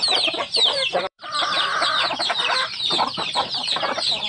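A flock of chickens clucking and calling, many short overlapping calls at once, breaking off for a moment about a second in.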